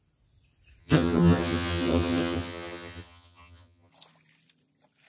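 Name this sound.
splashing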